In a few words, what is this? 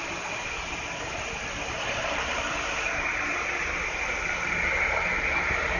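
background noise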